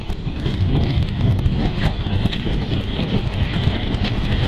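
Steady low rumble of a moving train heard from aboard an open-sided passenger car, with wind noise on the microphone.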